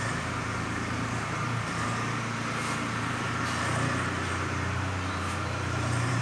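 A motor vehicle engine running with a steady low hum. It grows a little louder near the end, then drops away suddenly.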